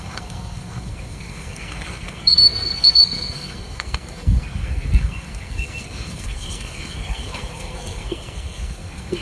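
Two short, high whistled notes, steady in pitch, about half a second apart, over faint outdoor background with scattered distant bird chirps.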